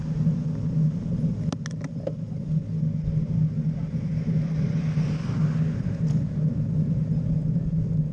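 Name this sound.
wind noise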